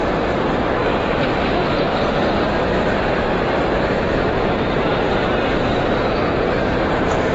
Airport Marrakesch-Menara - great hall ambience, ground floor
while recording the hum of this airport, i was wondering about the similarity of controled and regulated airport ambiences in general.
(Sony D50, OKM2)
1 March, 10:35